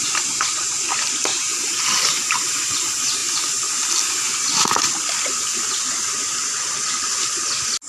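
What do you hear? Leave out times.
Stream water running over rocks.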